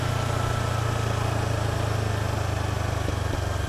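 Yamaha MT-03 motorcycle engine running steadily at a low pitch under the rider, with road and wind noise.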